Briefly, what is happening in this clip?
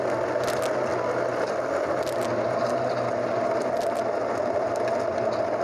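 Countertop electric blender running steadily while blending a papaya milkshake, with ice cubes dropped in through the lid opening clattering against the jar and blades.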